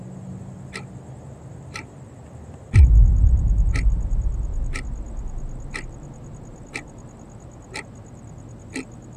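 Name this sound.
soundtrack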